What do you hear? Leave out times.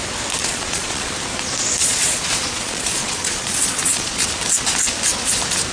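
White seasoning granules sprinkled over raw sliced beef and vegetable on a plate.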